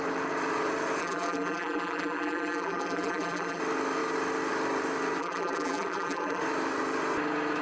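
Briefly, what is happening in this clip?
Milling machine running as a half-inch end mill cuts a counterbore into a metal block.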